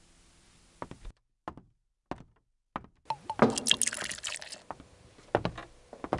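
A drink being poured into a glass, with a few knocks and clinks before and after the pour.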